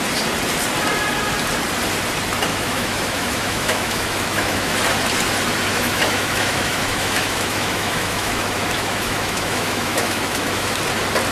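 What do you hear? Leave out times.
Heavy rain falling steadily: an even hiss with frequent sharper drop impacts scattered through it.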